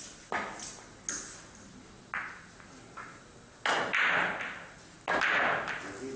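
Billiard shot on a carom table: sharp clicks of the cue tip and the ivory-hard balls striking one another, with two loud knocks that ring briefly about four and five and a half seconds in, after a few faint taps.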